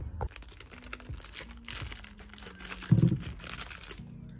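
Thin plastic packaging bag crinkling and rustling as a speedcube and its stand are unpacked from it, with a short low bump about three seconds in.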